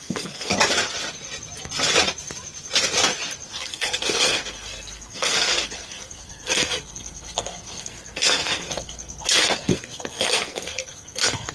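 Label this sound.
hoe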